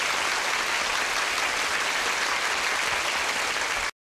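Audience applauding steadily; the applause cuts off abruptly about four seconds in.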